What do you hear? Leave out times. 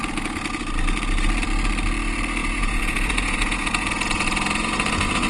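Yamaha YZ250 two-stroke dirt bike engine running under way, heard from the rider's helmet.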